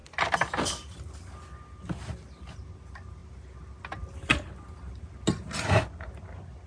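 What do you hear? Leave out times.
Metal slotted spatula clinking and scraping against a metal pan and tray as cooked rice is scooped up and spooned into a whole lamb's cavity. There are half a dozen short, sharp clatters spread out.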